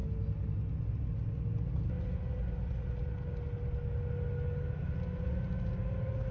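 Airliner engines heard from inside the cabin: a loud steady rumble with one engine tone slowly rising in pitch, as during takeoff and climb.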